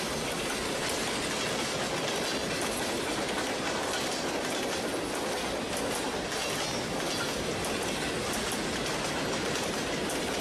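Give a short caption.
Mixed freight train's tank cars, centerbeam flatcars and boxcars rolling past close by. The steel wheels run on the rails with a steady rumble and clatter that holds an even level throughout.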